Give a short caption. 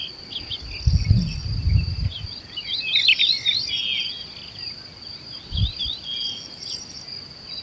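Meadow insects trill steadily and high-pitched, while small birds sing repeated phrases of quick falling notes over them.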